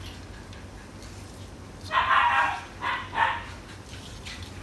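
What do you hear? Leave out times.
Young puppies crying with short yelps and whines in three brief bouts, over a low steady hum.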